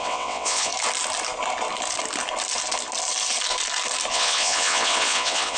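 Foil booster pack of Panini Adrenalyn XL cards crinkled and torn open by hand, the crackling loudest from about two and a half to four and a half seconds in.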